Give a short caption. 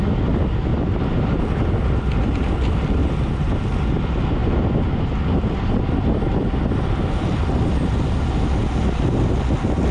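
Wind rushing over the microphone of a moving vehicle, a steady rush over low road and engine rumble.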